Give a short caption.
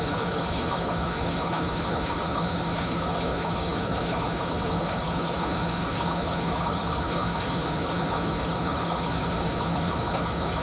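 Steady electrical hum and hiss, with several constant tones over it including a high whine, unchanging in level.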